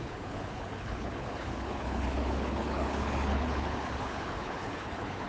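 City street traffic noise, with a deep engine rumble from a heavy vehicle going by that swells from about a second in and fades near the four-second mark.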